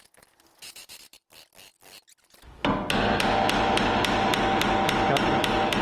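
Light tapping and handling of parts, then about three seconds in a loud power tool starts and runs steadily with a rapid, even pulsing.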